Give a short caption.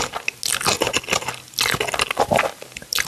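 Close-miked chewing of cheesy instant ramen noodles: irregular wet clicks and short crunchy bursts, with chopsticks working the noodles in the pan.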